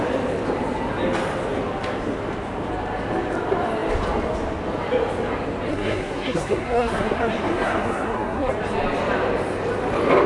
Background Sound, Sage Gateshead - 10:15PM
Some background ambience I recorded after a performance of Pierrot Lunaire at the Sage Gateshead. Enjoy :)